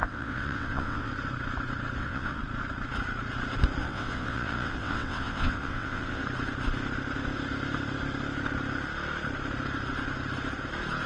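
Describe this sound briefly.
Enduro dirt bike engine running as the bike is ridden over rough grass, the revs rising and falling with the throttle. Several sharp knocks from the bike over bumps.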